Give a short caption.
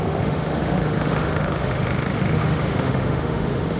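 Street traffic with motor engines running, mixed with kachoris deep-frying in a karahi of hot oil.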